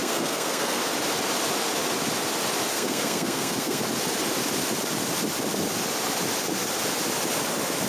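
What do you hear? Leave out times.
Ocean surf breaking and washing through the shorebreak: a steady, unbroken rushing hiss.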